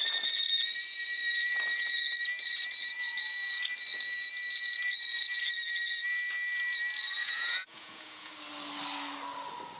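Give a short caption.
Benchtop table saw running and ripping wooden boards: a high-pitched motor and blade noise, in several short passes with abrupt breaks.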